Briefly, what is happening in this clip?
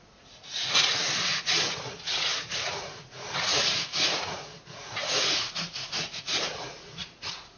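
Cloth rag rubbing along a steel bayonet blade to wipe on a freshly applied preservative coat.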